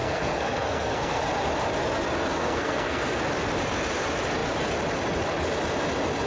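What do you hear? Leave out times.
Freight train's covered hoppers and tank cars rolling past, steel wheels rumbling and clacking over the rail joints.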